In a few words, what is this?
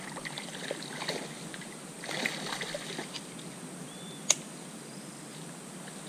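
marsh ambience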